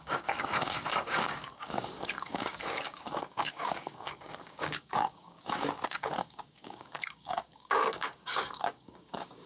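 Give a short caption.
Close-miked chewing and crunching of crispy pata (deep-fried pork knuckle).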